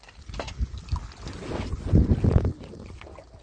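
Wind buffeting the microphone in uneven low rumbling gusts, strongest about one and a half to two and a half seconds in, with a few small knocks.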